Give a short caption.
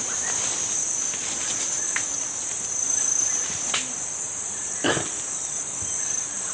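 Steady high-pitched chorus of forest insects, one continuous even buzz.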